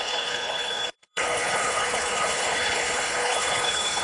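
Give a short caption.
Airbot Supersonics Aura cordless stick vacuum running with a steady motor whine and the rush of air.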